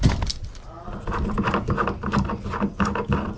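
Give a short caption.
Hand tools working on an air handler's metal fittings and panels: irregular clicks, taps and clinks of metal on metal, with denser clattering now and then.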